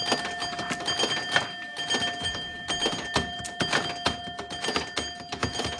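Electromechanical pinball machine in play: a rapid, uneven run of clicks and thunks from flippers, bumpers and relays, with steady ringing tones underneath.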